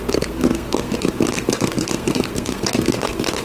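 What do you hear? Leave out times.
Close-up ASMR tapping and scratching right at the microphone.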